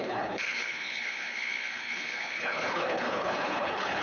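Gym scoreboard buzzer sounding one long steady blast of about two seconds, which starts suddenly, over crowd chatter.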